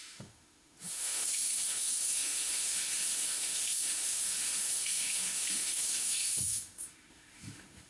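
Kitchen tap running into a sink for about six seconds, then shut off, with a soft knock as it stops.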